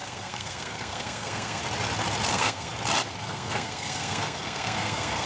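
Monster truck engine running hard in a tire-smoking burnout, the engine noise building gradually, with a short louder surge about three seconds in.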